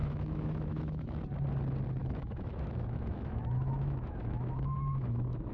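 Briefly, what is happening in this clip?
Car engine heard from inside the cabin, rising and falling in pitch again and again as the driver accelerates and lifts between cones on an autocross course. The tires squeal briefly in the corners several times.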